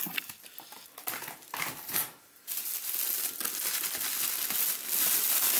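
Plastic carrier bag rustling and crinkling as it is handled, with scattered knocks from items shifting in a cardboard box. The crinkling turns continuous from about halfway through.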